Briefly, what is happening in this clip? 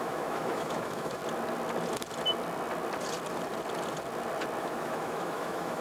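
Steady road and engine noise of a car driving along a city street, heard from inside the car.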